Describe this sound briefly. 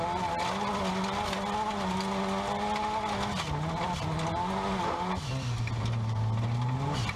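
Seat Ibiza 16v turbo stock car's engine heard from inside the caged cabin at racing speed, its note climbing under power and dropping sharply each time the throttle is lifted for a corner, several times over, over a constant rush of tyre and dirt-track noise.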